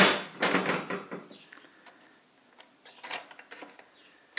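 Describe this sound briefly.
Steel clicking and clattering inside the open three-speed gearbox of a U-445 tractor as a screwdriver works on the shift rails and forks.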